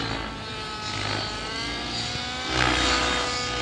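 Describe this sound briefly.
Radio-controlled model helicopter in flight: a steady whine of evenly spaced tones from its motor and rotor.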